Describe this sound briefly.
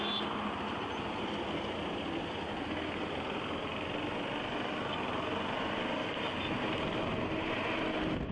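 Motorcycle engine running at road speed, with wind buffeting the microphone.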